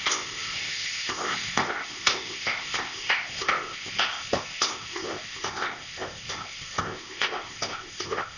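Slotted metal spatula scraping and knocking against a stone-coated wok, about two to three strokes a second, as capsicum, tomato and onion are stir-fried over a steady sizzle.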